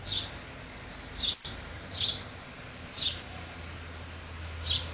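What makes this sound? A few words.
house sparrow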